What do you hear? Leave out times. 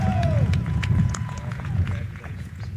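Audience clapping and cheering.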